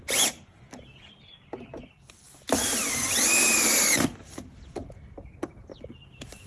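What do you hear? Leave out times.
Cordless drill-driver driving screws through steel hairpin-leg mounting plates into a wooden slab.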